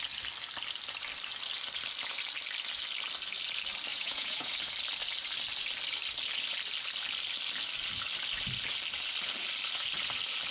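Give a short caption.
Raw frog legs sizzling and crackling steadily in hot oil in a small frying pan.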